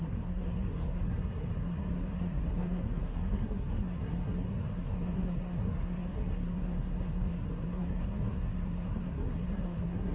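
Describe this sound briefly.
Steady drone inside the cabin of an Embraer ERJ-145 before takeoff: a low rumble with a constant hum from the jet's engines and air conditioning.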